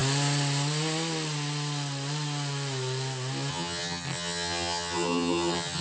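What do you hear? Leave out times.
Newwest Professional 588 two-stroke petrol chainsaw cutting through a fallen coconut palm trunk at full throttle.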